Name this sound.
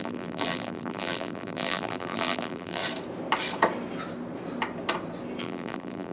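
ratchet wrench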